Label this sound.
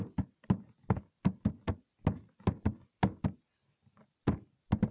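knocking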